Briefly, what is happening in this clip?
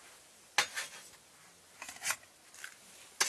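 Camp cookware and utensils being handled: scattered clinks and knocks.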